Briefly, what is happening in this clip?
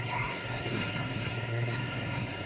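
A dog barking.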